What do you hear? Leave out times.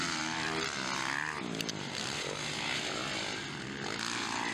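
Several motocross bikes' engines revving hard through a dirt-track corner, pitch rising and falling again and again as the riders open and close the throttle.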